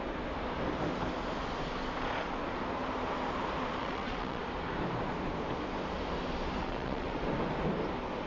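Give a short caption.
Volvo ECR235E excavator's diesel engine running steadily through a digging and loading cycle, the pitch and load rising and falling, with a few short knocks of dirt and rock.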